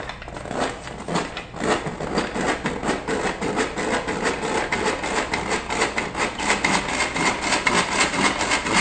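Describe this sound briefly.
Old hand-crank tin flour sifter being cranked.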